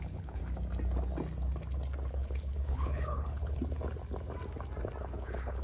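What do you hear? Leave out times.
Water boiling in a pot of corn cobs over an open wood fire, with many small pops and crackles. A few short high-pitched cries come over it.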